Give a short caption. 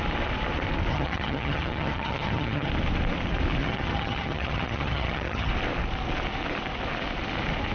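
Steady rushing noise from a bicycle ride: wind buffeting the microphone and tyres rolling over the path, with a faint steady whine throughout.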